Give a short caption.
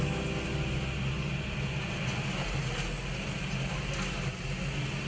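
Industrial shredder's toothed cutter rotors tearing up a crushed car body: a steady grinding and crunching of metal.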